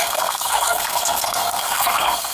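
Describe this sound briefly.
Tap water running into a kitchen sink while dishes are washed, with frequent clinks and knocks of plates, bowls and spoons against each other.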